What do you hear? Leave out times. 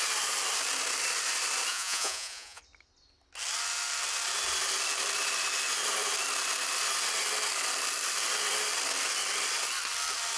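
Makita DUC101 18V cordless pruning saw running, its chain cutting through a thick log.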